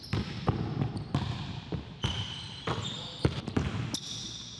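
Basketballs bouncing on a hardwood gym floor, a string of sharp thuds, mixed with high squeaks of sneakers on the court.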